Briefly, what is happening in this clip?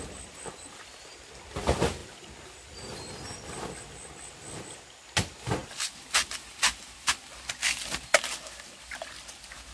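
Forest background with a steady high whine and a few faint bird chirps.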